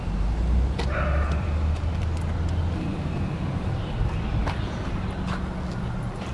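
1966 Chevrolet Chevelle SS's 396 big-block V8 idling through its exhaust as a steady low rumble, a little louder from about half a second to two and a half seconds in.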